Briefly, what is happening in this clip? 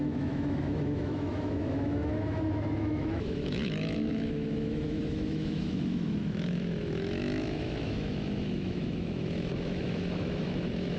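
Motorcycle engine running under way, its note rising and falling with throttle and gear changes, over a steady rush of noise.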